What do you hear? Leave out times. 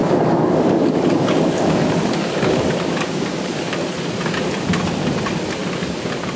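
Thunderstorm: steady rain falling throughout.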